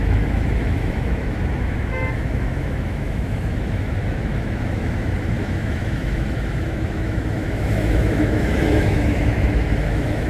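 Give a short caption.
Traffic on a wet city street in the rain: a steady hiss of tyres on wet road and rain.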